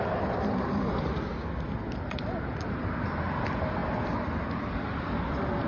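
Steady outdoor rumble, with two sharp clicks a little under two and a half seconds in and about three and a half seconds in.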